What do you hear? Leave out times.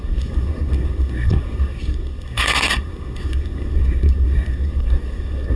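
Airsoft replica firing on full auto.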